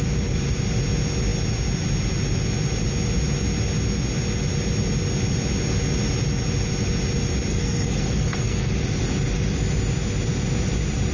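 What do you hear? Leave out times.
Steady cabin noise inside a Boeing 737-800 on approach: a loud low rumble of airflow and its CFM56-7B turbofan engines, with a constant mid hum and thin high whines from the engines.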